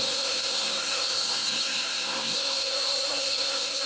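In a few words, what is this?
toy drone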